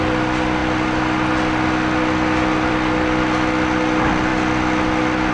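Steady hum and whir of an electric fan running, with several constant tones underneath.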